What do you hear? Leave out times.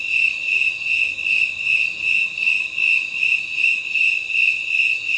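Crickets chirping in a steady chorus, a high chirp pulsing evenly over and over, laying down a beat. A few faint murmured voice sounds come in briefly early on.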